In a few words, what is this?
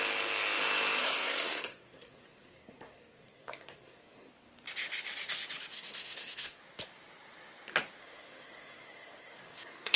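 jigsaw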